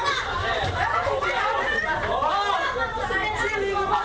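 Many voices talking loudly over one another inside a bus during a fight among passengers, with a steady low rumble underneath.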